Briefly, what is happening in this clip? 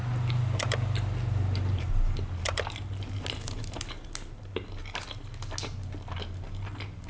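A person biting into and chewing a smoky sausage tortilla wrap close to the microphone.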